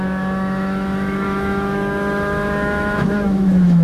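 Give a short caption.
Race car engine running hard, heard on board, its pitch climbing slowly as it pulls through the gears.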